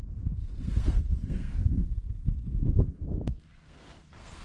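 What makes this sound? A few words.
trolling motor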